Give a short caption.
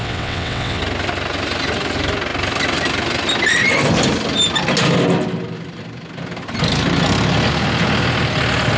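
Tractor diesel engine running while working a front-end loader bucket.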